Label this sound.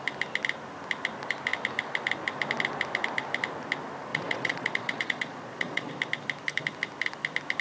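phone keyboard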